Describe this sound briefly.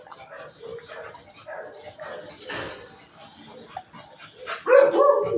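Dogs in shelter kennels barking and yipping on and off.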